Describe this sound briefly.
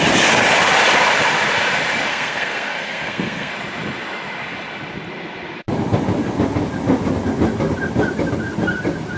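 East Coast Class 91 and Mk4 coaches passing at speed.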